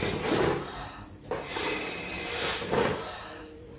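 A person inflating a latex balloon by mouth: long breaths blown into the balloon, with a sharp, louder gust of breath about half a second in and again at about three seconds.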